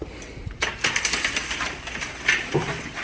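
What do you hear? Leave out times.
A dog moving about excitedly at a sliding glass door.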